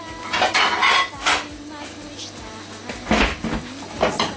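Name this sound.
frying pan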